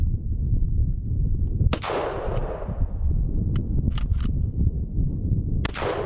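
Two shotgun shots about four seconds apart, each with a long echoing tail, fired at ptarmigan. Steady wind buffets the microphone throughout, and a few light clicks fall between the shots.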